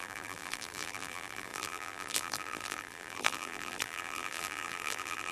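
RC4WD Gelande 2 scale crawler driving slowly, its brushless motor and R3 transmission giving a steady gear whine, the noise of the stock plastic spur gear. A few sharp clicks come as it rolls over twigs and stones.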